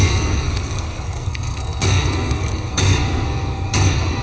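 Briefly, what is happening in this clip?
Trailer soundtrack.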